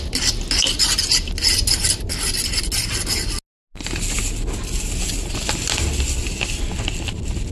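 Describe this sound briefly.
Metal fork stirring and beating egg-and-flour batter in a bowl, clinking and scraping against the bowl, with a couple of sharper clinks. The sound breaks off briefly several times.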